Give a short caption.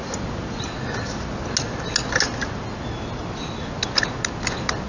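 Hand caulking gun laying a bead of sealant.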